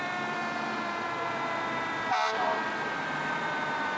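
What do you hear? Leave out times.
Fire engine sirens.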